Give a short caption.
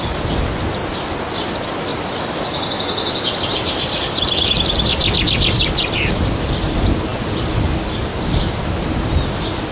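Small birds chirping.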